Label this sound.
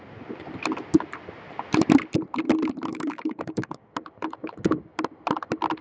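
rain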